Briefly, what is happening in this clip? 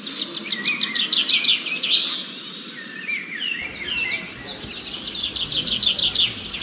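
Small birds chirping and singing in quick runs of short high notes, in several bursts.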